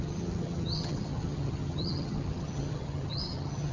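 A bird repeating one short, high call about once a second, three times, over a steady low rumble of outdoor background noise.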